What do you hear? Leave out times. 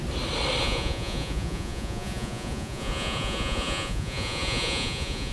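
A person's faint breathing close to the microphone.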